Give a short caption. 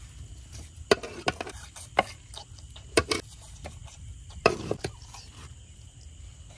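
Serving utensils knocking and clinking against a cooking pot and plates: about a dozen sharp, irregular strikes, some with a short ring.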